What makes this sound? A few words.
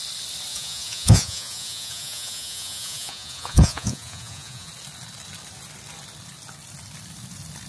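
camping stove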